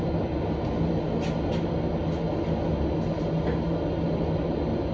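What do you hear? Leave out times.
Prague Metro Line A train standing at a station with its doors open: a steady low hum with a faint steady tone, and a few faint clicks.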